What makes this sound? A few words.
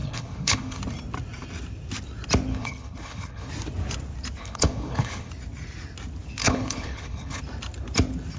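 hoof trimming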